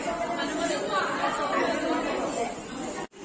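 Several young women's voices talking over one another in a classroom, general chatter with no one voice standing out. The sound cuts out abruptly for a moment about three seconds in.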